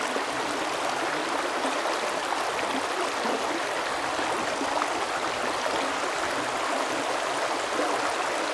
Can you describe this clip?
Soundscapes > Nature
Flowing river stream. Recorded on the Isle of Man, Glen Maye . Recorded with Rode NTG5, Tascam DR40.